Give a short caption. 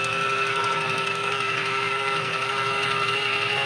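Hands-free electric can opener running on top of a bean can, cutting around the lid with a steady motor whine.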